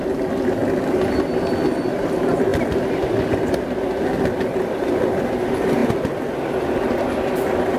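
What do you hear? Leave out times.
Model Alishan steam train running along its track, heard from on board: a steady rumble and clatter of wheels on the rails with a constant hum.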